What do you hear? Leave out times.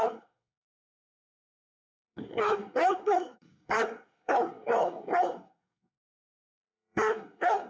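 A Labrador barking in runs of three or four quick barks, with short silent pauses between the runs.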